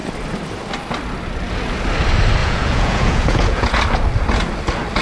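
Mountain bike with wide enduro tyres rolling fast over a tiled and concrete path, the tyres rumbling and the bike rattling over the joints. The rumble grows louder as it speeds up, and a quick run of knocks and clatters comes in the second half as it hits bumps.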